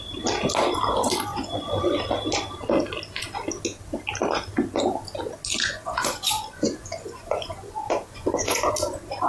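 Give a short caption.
Close-miked chewing of chilli paneer and rice: wet, soft mouth sounds with many small clicks and smacks, and a metal fork tapping and scraping the plate.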